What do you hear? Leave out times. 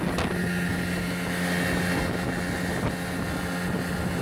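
Golfstream (Parsun) T8BM 8 hp two-stroke outboard motor running under way, with wind on the microphone and water rushing past the hull.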